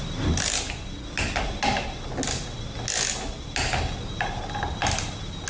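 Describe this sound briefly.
Hand socket ratchet clicking in short, repeated bursts as it is swung back and forth, tightening the bolts on an aluminium automatic-transmission valve body.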